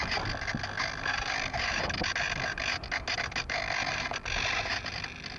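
Handling noise on a foam flying wing's onboard camera: irregular scraping and rubbing as the wing is carried and held, with a few sharp clicks in the middle.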